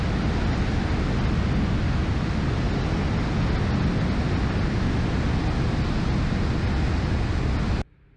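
Lilium 5th-generation demonstrator's electric ducted fans and rushing airflow, heard by a microphone mounted on the aircraft's wing in flight. It is a loud, even rushing noise with no distinct tone, and it stops abruptly about a second before the end.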